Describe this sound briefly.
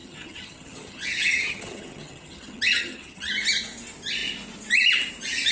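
Cockatiels calling.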